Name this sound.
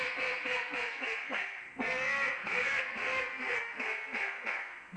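duck call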